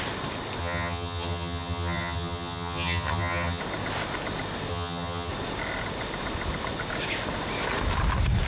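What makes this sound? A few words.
insect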